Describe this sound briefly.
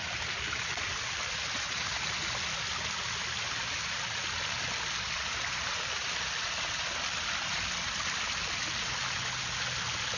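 Steady running and trickling water from a garden pond's waterfall.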